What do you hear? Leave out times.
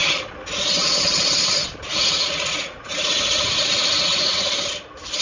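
Hand-held turning tool cutting into a wooden blank spinning on a wood lathe.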